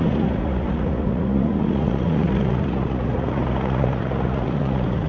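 Firefighting helicopter with a slung water bucket flying over, its rotor and turbine making a steady loud drone with a low hum that drops lower about halfway through.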